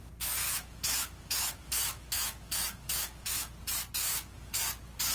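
Aerosol can of Goof Off spraying in short, repeated bursts of hiss, about two to three a second, as the nozzle is pressed again and again to wet old paint for stripping.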